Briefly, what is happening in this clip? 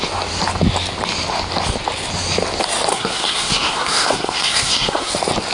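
Footsteps of a person walking on a paved path: a run of light, irregular steps.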